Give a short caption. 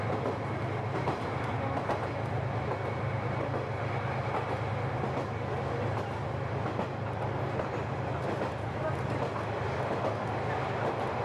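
KiHa 40 diesel railcar running along the line: a steady diesel engine drone under the clickety-clack of the wheels over rail joints.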